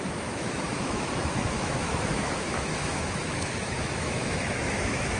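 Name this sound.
ocean surf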